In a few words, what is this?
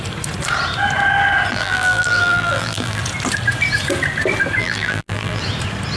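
rooster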